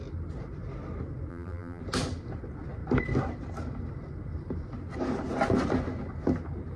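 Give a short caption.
Scattered clicks, taps and scraping of a 3D-printed plastic helmet faceplate being handled and moved by hand.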